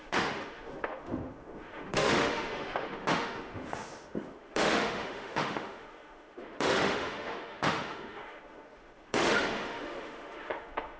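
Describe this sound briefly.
Pangu 'Brazilian Box' fireworks cakes firing shot after shot.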